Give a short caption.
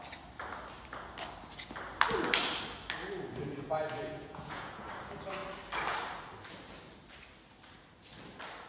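Table tennis balls clicking against bats and the table in quick rallies, the hits coming in irregular runs.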